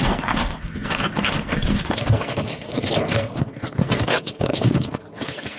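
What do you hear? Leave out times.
Rustling and scraping handling sounds from gloved hands working a pile of powder on plastic sheeting, with many scattered clicks and taps.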